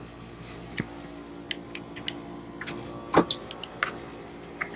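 Scattered small clicks and taps of wires and plastic connectors being handled at a LiFePO4 battery bank as the BMS leads are connected, the loudest about three and a half seconds in. A faint steady hum runs underneath.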